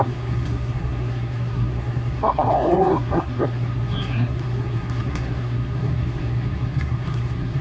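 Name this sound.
chicken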